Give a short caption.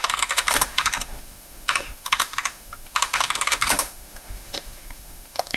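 Typing on a computer keyboard.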